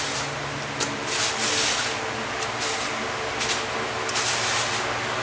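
Chopped raw beef being moved from a plastic bag into an aluminium pressure cooker pot: rustling and rubbing with a handful of soft clicks and knocks scattered through, over a faint steady hum.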